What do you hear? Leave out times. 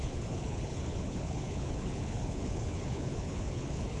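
Steady rushing of water pouring over a spillway waterfall.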